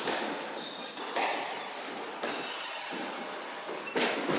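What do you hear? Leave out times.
Squash rally: the rubber squash ball struck by rackets and hitting the court walls and floor, a string of sharp hits and thuds at uneven spacing that ring in the hall.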